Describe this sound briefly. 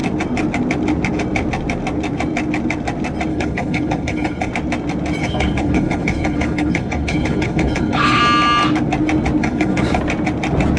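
Diesel railcar's engine running steadily, heard from the driver's cab.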